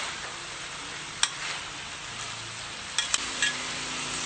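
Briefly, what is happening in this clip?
Chicken and vegetables sizzling in a metal wok as a metal spatula stirs and scrapes them, with frequent sharp clinks of the spatula against the pan.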